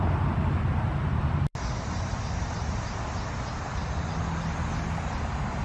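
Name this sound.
ambient noise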